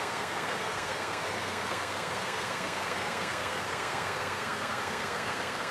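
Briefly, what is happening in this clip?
A waterfall: the steady, even rush of falling water, with no change in level.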